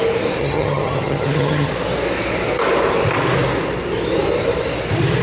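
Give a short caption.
Electric RC race cars running on an indoor carpet track, their motors whining and rising in pitch again and again as they accelerate out of corners.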